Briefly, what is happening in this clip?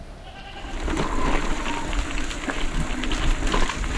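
Bicycle riding fast down a rough dirt single-track.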